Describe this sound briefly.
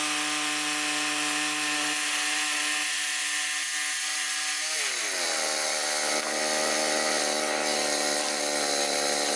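Woodland Mills HM122 bandsaw mill running.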